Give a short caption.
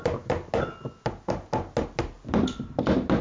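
Small hammer tapping draught-proofing brush pile carriers firmly into a sash window frame.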